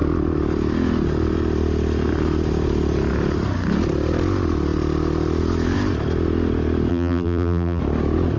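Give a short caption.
Honda TRX450ER ATV's single-cylinder four-stroke engine running steadily at trail speed, its pitch rising and falling slightly with the throttle, with rattling and scraping from the machine over the rough dirt track.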